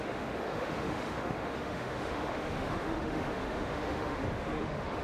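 Steady rush of wind and water on the deck of a Mersey ferry under way: wind buffeting the microphone over the wash and engine of the boat.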